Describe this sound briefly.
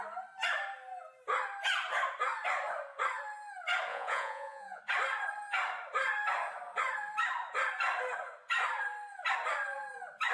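Corgis howling.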